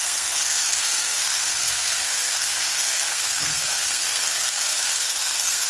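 Diced carrots and onions sizzling in hot oil in a clay cooking pot: a steady, even hiss.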